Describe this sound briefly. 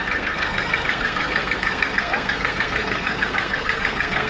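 A sawmill's engine running steadily with a fast, even throb.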